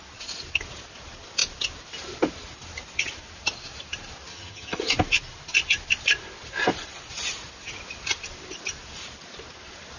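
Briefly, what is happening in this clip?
Carving knife slicing small shavings from a butternut figure: short crisp cuts and scrapes coming in little clusters with pauses between.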